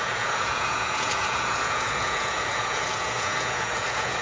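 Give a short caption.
Handheld heat gun running steadily, blowing hot air onto the old caulk behind a granite backsplash to soften it. A few small clicks.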